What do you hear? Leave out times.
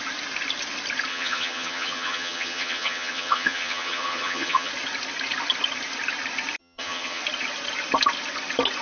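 Pond water heard underwater.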